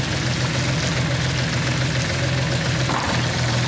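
Yanmar D36 diesel outboard motor running steadily in a test tank, a constant low hum under the noise of churning water.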